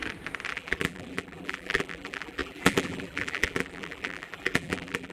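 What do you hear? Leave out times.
Fireworks bursting in rapid succession: a dense, irregular stream of bangs and crackles, with a few louder bangs standing out.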